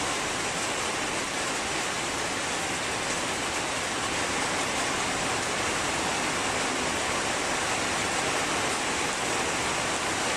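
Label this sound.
background hiss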